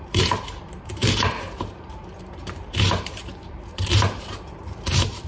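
A kitchen knife chopping a peeled onion on a cutting board: slow, separate cuts, about one a second, each a short crisp chop through the onion onto the board.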